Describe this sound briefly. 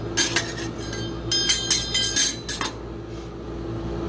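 Metal spatulas clinking, tapping and scraping on a stainless-steel ice cream cold plate while chopping pieces of chocolate, in irregular clusters of sharp taps with a few single harder strikes. Under it runs the steady hum of the rolled-ice-cream machine.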